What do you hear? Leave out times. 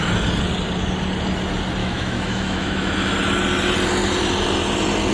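Steady wind and road noise with a low engine hum from a motorbike riding at a steady speed.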